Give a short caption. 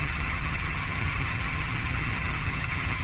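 BMW 135i's turbocharged straight-six engine and wind and road noise heard from inside the cabin at track speed.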